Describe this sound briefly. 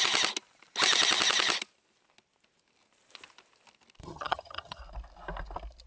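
Airsoft MP5 SD6 replica firing two full-auto bursts.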